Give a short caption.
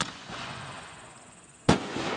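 Epic Fireworks Plasma Torch reloadable aerial shells being fired from mortar tubes.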